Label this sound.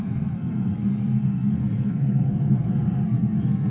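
subway train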